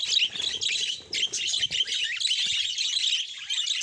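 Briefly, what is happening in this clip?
A flock of budgerigars chattering together: a dense, continuous twitter of many overlapping chirps.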